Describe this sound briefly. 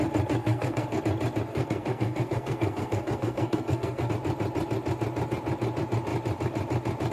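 YOKO portable computerised embroidery machine stitching a design.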